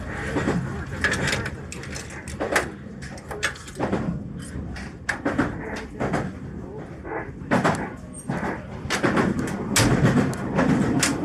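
Meitetsu Seto Line electric train heard from inside the car while running, a steady rumble with sharp clacks and knocks at irregular intervals from the wheels passing over rail joints and track, heavier near the end.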